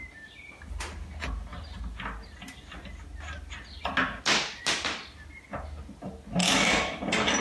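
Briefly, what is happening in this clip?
Scattered metal clanks, knocks and scrapes from a steel boiler firehole door and its fittings being worked and unbolted with a spanner.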